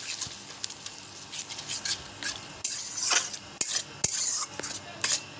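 Metal spatula stirring and scraping masala paste around a kadhai as it fries, with irregular sharp clinks against the pan, the loudest between about two and a half and five seconds in.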